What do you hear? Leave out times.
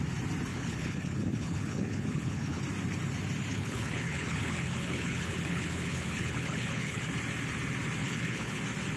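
The engine of a freshly repaired boat running steadily as the boat moves under way, a constant low hum with the rush of water and wind over it.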